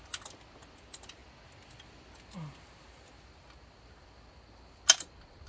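Scattered metallic clicks and clinks of a socket wrench being worked onto a small bolt, the loudest a single sharp click about four and a half seconds in.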